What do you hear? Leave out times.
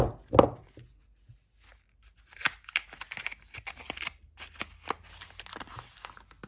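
Soap bar wrappers torn open and crinkled by hand in several long rustling bursts, with a few sharp knocks of bars of soap being handled in between.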